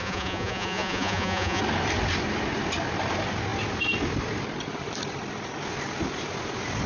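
Steady low rumble of background road traffic, with a few light clicks and taps from the hand knife and steel tongs working the rubber of a truck tire.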